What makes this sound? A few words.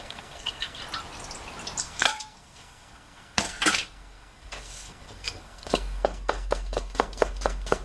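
kitchen tap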